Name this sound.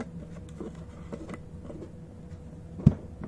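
handling noise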